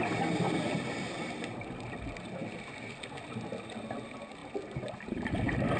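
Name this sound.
water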